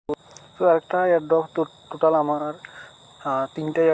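A man's voice speaking in short phrases over a steady high-pitched whine, with a brief total cut-out of sound right at the start.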